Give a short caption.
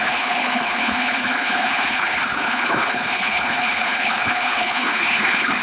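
Food processor motor running steadily while it mixes cake batter, with milk being added through the feed tube to loosen it.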